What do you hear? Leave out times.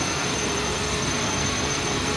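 A tram running on its rails.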